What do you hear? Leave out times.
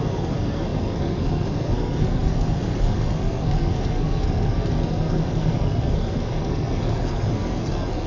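A vehicle driving on snow-packed road, heard from inside the cabin: a steady low rumble of engine and tyres.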